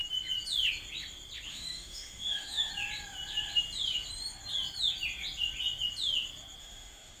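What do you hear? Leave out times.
Birds calling in quick runs of short, high, falling chirps over a steady high-pitched insect drone.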